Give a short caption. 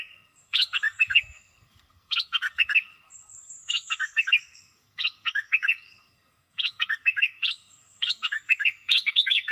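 Caged decoy bulbul (merbah lekir) singing loud, rapid chattering phrases over and over, with brief pauses between them and thin high whistled notes above.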